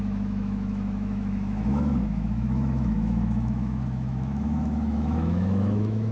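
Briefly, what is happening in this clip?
Chevrolet Corvette Stingray C8's 6.2-litre V8 exhaust note as the car pulls away and drives off.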